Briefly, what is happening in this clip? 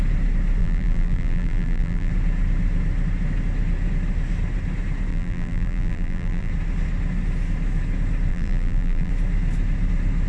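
Engine of a vehicle towing a stuck van out on a strap, running steadily under load: a steady low rumble inside the cab, with a faint steady high whine.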